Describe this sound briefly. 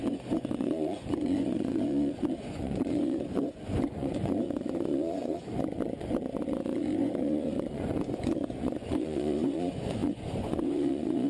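Beta 300 two-stroke enduro motorcycle engine revving up and down over and over as it is ridden hard over rough dirt, heard close up from on the bike. Frequent knocks and clatter from the bike over the bumps.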